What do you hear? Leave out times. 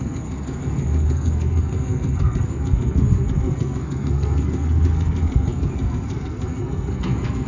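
Single-truck vintage electric tram rolling slowly on its rails: a steady low rumble, with a few faint clicks.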